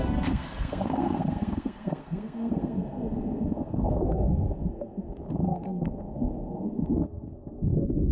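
Muffled gurgling and sloshing water with the highs cut off, as heard from a camera under the sea surface.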